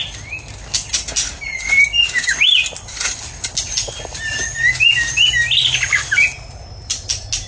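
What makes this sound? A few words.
digging tool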